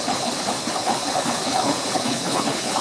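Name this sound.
steam locomotive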